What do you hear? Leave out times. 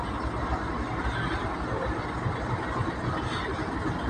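A GEU-40 diesel-electric locomotive's engine running as the train rolls slowly past. Its steady low drone fades gradually while the passenger coaches follow.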